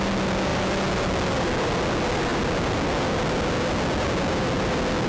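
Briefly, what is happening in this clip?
Multirotor drone's motors and propellers whining loudly, recorded by its own on-board camera, over a rushing of air. The whine holds a steady pitch that wavers slightly as the drone flies.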